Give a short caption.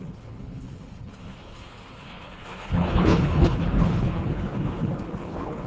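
Steady rush of a flooded river.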